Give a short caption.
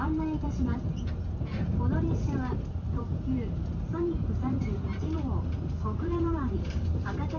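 Steady low running rumble inside a moving limited express train, with indistinct voices talking throughout.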